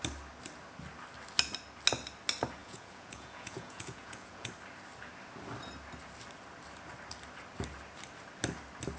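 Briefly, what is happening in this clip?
Metal fork mashing boiled potatoes in a glass bowl: irregular clinks and taps of the tines against the glass as the potato is pressed down.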